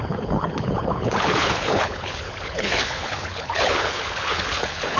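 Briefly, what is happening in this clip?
Water splashing and sloshing as a person swims through a lake, with irregular louder splashes.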